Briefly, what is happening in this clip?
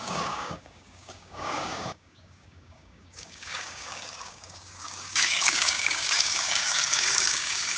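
Water pouring and splashing in several short bursts.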